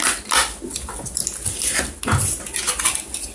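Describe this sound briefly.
Irregular series of sharp plastic clicks and snaps from an Alcatel One Touch Pixi 3 smartphone being reassembled by hand: the battery seated and the back cover's clips snapped onto the housing.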